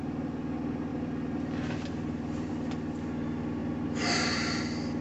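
Steady low hum of a semi truck's engine idling, heard inside the cab, with a short exhale through the nose about four seconds in.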